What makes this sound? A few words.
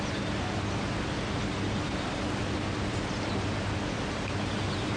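ambience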